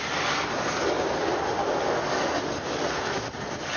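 Double-stack intermodal freight cars rolling past close by: a loud, steady rumble and rattle of steel wheels on rail, with a repeating clickety-clack as the wheel sets go by.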